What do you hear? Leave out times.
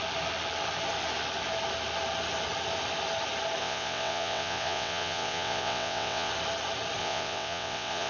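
Shaft polishing machine running with its abrasive belt pressed against a spinning Mazda 13B rotary eccentric shaft: a steady whir with a constant whine and hiss, polishing the shaft without taking metal off.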